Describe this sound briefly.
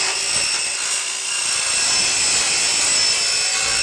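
Ryobi circular saw with a Diablo metal-cutting blade cutting through a thin sheet-metal pan.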